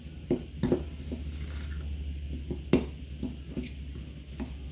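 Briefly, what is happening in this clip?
Metal fork stirring a crumbly mix of flour, sugar and melted butter in a ceramic bowl.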